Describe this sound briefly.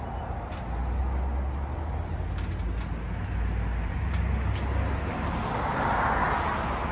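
Steady road traffic noise.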